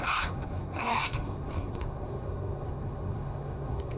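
A thumb rubbing double-sided tape off a black plastic monitor frame: two short squeaky rubbing strokes in the first second and a half, the first the loudest, then a fainter one. After that only a steady hum.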